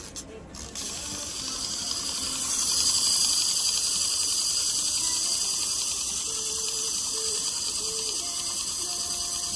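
Small clockwork wind-up hamster toy: a few clicks, then its spring motor and gears run with a steady high-pitched whirr for about ten seconds, slowly fading as the spring unwinds, then stopping suddenly.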